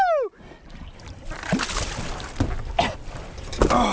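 Water splashing and several knocks as a gaffed yellowfin tuna is hauled out of the sea onto a boat's deck.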